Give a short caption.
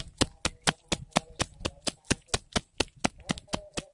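Running footsteps in rubber sandals on an asphalt road.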